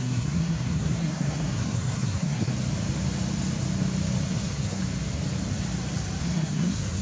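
Steady low hum under a constant hiss, without breaks or separate events.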